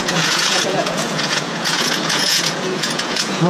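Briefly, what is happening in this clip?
Metal bangles clinking against each other and the steel tray as a handful is sorted through by hand, in an irregular string of bright clinks.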